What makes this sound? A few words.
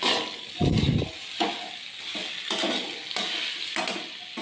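frying rice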